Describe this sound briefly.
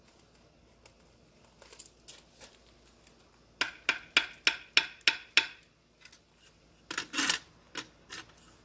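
A mason's trowel tapping a freshly laid concrete block down into its mortar bed to bring it level: a quick run of about nine ringing metallic taps, a scrape.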